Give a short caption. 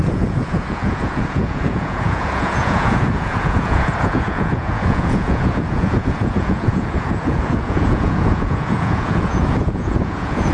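Steady low rumble of road traffic mixed with the diesel locomotives of an approaching freight train.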